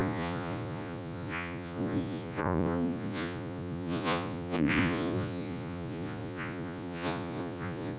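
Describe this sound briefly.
Billiard balls clicking against each other now and then as the referee gathers and racks them in the triangle for the next frame.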